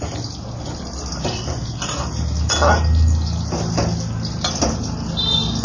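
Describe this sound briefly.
Mustard gravy simmering in an aluminium wok.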